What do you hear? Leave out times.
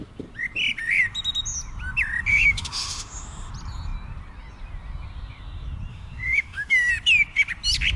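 Songbirds singing in four bouts of quick high chirps and sweeping notes, over a faint low rumble.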